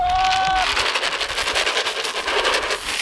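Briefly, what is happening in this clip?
Chicken feed poured out and scattering onto the ground.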